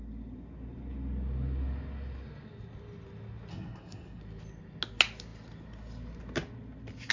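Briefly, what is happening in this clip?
Handling noise and a few sharp clicks as acrylic paint is squeezed from a flip-cap tube onto a gel plate.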